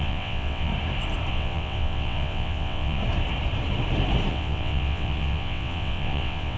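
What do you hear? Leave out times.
Passenger train running, heard from inside the carriage: a steady low rumble of wheels on the track.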